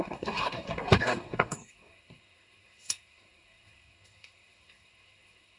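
Small metal fly-tying tools rattling and clinking together as they are handled, for about two seconds, then a single sharp click a little later.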